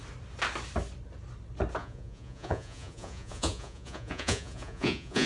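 Basketball dribbled on a hard indoor floor, bouncing as a series of sharp knocks about a second apart, mixed with footsteps. The loudest knock comes near the end.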